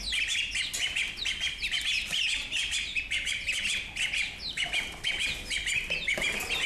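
Ducklings and chicks peeping continuously: many short, high calls a second, each falling in pitch.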